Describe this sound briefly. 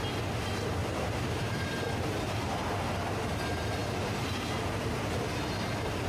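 Baader fish-processing machine running as whole fish are fed into it by hand: a steady, dense mechanical clatter and hum from its cutting units and conveyor.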